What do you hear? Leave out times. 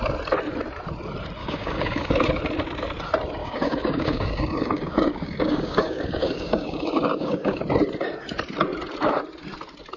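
Giant Reign E+ electric mountain bike riding down a rough trail: tyres rolling and scraping over roots and stones, with the bike rattling in many quick knocks and wind rumbling on the microphone.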